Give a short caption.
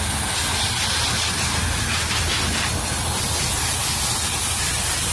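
Garden hose spray nozzle hissing steadily as it sends a fine mist of water over the plants.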